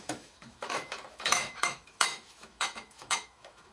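Light, irregular clicks and knocks of small metal parts being handled, about ten across four seconds: the Davies Craig electric water pump being brought up to its bracket.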